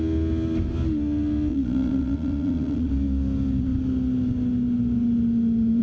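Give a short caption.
Honda CBR600's inline-four engine running at highway cruising speed, heard from on the bike.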